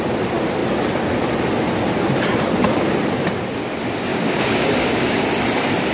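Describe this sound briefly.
River water rushing over rocks in the white-water rapids just below a dam's spillway gates: a steady, even rush.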